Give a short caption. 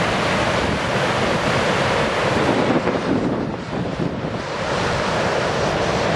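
Surf breaking on a rocky shore, with wind buffeting the microphone; the wash swells and eases in long surges.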